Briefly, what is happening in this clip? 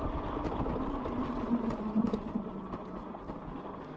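Goat Power Motor Goat 1000-watt electric bike climbing a dirt hill on motor power alone: wind rumbling on the microphone and fat tyres on the dirt, with a faint motor whine underneath. The noise eases gradually through the climb.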